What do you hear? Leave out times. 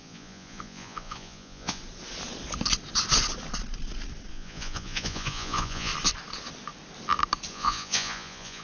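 Footsteps crunching and squelching on a wet, muddy, stony track.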